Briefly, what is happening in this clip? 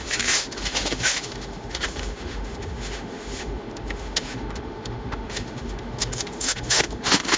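Hands working with tools and parts: scattered clicks and light handling noise.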